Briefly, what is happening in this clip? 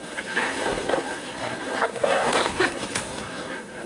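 Disposable gloves being pulled onto the hands: rubbery rustling and stretching, with a few sharp clicks.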